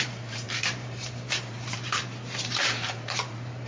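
Tarot cards being shuffled and handled by hand: a scatter of light card slaps and flicks, one louder one near three seconds in.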